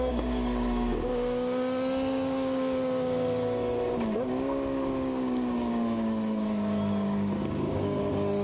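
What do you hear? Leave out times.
Kawasaki ZX-10R inline-four sport bike engine pulling hard through the gears, heard from on the bike. The engine note dips sharply at each gear change and holds steady between shifts.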